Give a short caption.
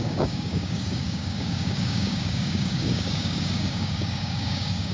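Freight train passing close by, hauled by two KiwiRail diesel-electric locomotives.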